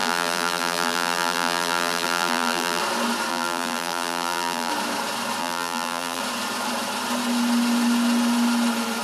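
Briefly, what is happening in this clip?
Bridgeport milling machine's spindle motor, fed by a variable frequency drive, running.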